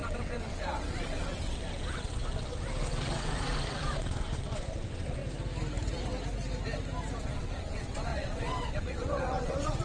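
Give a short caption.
An engine running steadily close by, a low pulsing rumble under people talking in a crowd.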